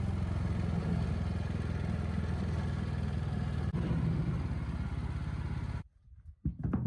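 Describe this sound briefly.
Wood-Mizer LX25 portable band sawmill running.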